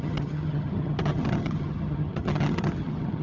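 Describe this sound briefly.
Aerial firework shells bursting in a steady barrage.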